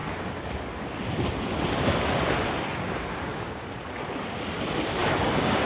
Lapping waves of the sea.
Шум прибоя недалеко от устья реки Тамица.
Arkhangelskaya oblast', Russia, 15 June 2015